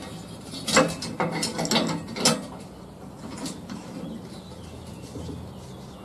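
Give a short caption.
Steel frame bars and metal clamps being handled, positioned and tightened on a wooden bench: irregular clinks and knocks, a few ringing briefly, in two busy spells with quieter stretches between.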